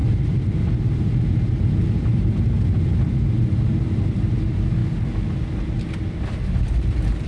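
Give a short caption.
Airliner cabin noise on landing: a steady, loud rumble of the engines and airflow as the jet comes over the runway and rolls out.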